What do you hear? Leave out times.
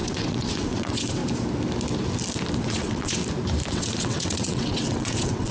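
Kittens' paws and claws scrabbling and scratching on fleece blankets as they play, heard as faint scattered clicks and scratches that come in short clusters.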